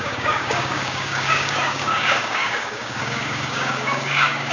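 Water sloshing and splashing as slaughtered chickens are swished by their feet through a pot of scalding water to loosen the feathers for plucking, over a steady low hum. The sloshing gets louder near the end as a bird is lifted out.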